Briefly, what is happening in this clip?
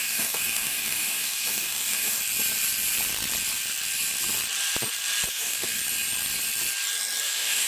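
A couple of faint clicks.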